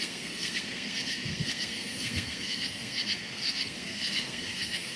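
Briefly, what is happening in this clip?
Crickets chirping in a steady night chorus of rapid, even pulses, with a higher-pitched trill coming and going over it.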